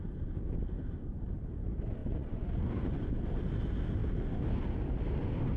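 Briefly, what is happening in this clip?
Airflow of paraglider flight buffeting the camera's microphone.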